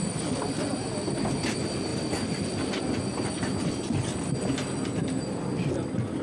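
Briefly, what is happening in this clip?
Inside a passenger coach on the move: its wheels squeal steadily and high on the rails, with frequent clicks and knocks from the running gear and track.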